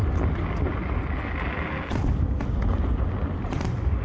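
Aerial fireworks shells bursting in a series of sharp bangs over a steady low rumble, the loudest around two seconds in and a close pair near the end.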